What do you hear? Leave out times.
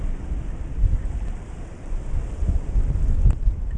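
Wind buffeting the microphone in loud, gusting rumbles over the wash of ocean surf.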